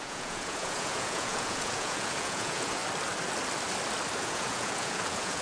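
Small mountain creek rushing over rocks and small cascades: a steady, even wash of water.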